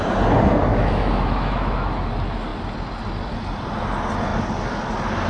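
Car engine and road noise, swelling about half a second in and slowly fading, over a steady low rumble.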